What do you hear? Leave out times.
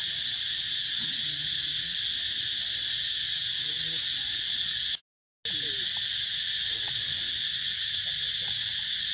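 Loud, steady insect chorus, a dense unbroken buzzing hiss of cicadas or crickets.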